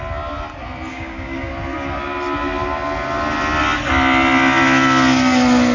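A hillclimb racing car's engine running hard up the course. It grows steadily louder as it approaches, with an abrupt change about three and a half seconds in, then drops a little in pitch and fades as it goes past.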